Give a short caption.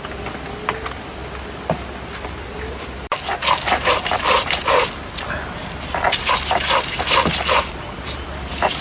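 Stone-on-stone grinding: grated coconut is rubbed and crushed on a flat grinding stone in short bursts of quick back-and-forth strokes.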